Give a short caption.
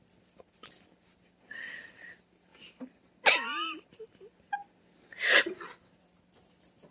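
Stifled, wheezy laughter in short breathy bursts.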